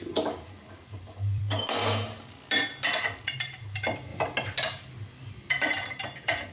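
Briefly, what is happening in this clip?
Scattered metal clinks and clanks as a steel motorcycle swingarm, bushing and nut are handled and clamped against the jaws of a bench vise.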